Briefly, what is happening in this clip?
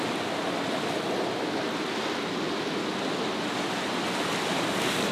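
Choppy surf and breaking waves washing, with strong wind buffeting the microphone.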